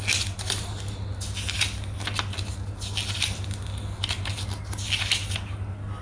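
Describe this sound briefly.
Paper rustling and crisp crinkles as a small printed manual is handled and its pages are flipped, in many short irregular bursts over a steady low hum.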